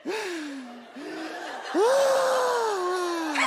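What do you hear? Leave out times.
One person laughing in drawn-out vocal whoops that fall in pitch.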